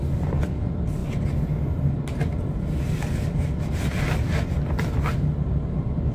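Soft rustling and sliding of vinyl records in clear plastic sleeves and card jackets being handled, in irregular short scrapes and clicks that bunch up in the middle, over a steady low hum.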